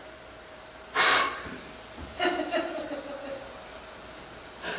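A man's audible breath out, a sigh, about a second in, then a brief faint vocal sound; otherwise near silence.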